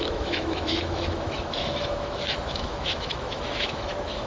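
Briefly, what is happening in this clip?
White-tailed deer walking through leaf litter and patchy frozen snow.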